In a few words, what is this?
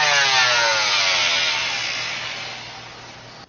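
palm sander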